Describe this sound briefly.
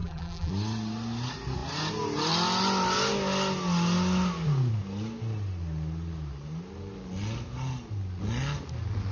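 Modified off-road 4x4's engine revving hard over and over, its pitch rising and falling as it claws up a muddy slope.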